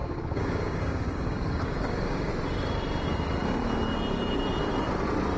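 Bajaj Pulsar 220F motorcycle riding in traffic: its single-cylinder engine runs steadily under a heavy wind rumble on the microphone.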